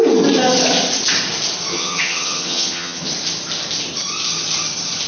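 Whey pouring and splashing out of a cheesecloth bundle of curd as it is drained into a stainless steel trough, a steady watery hiss. A short falling tone sounds right at the start.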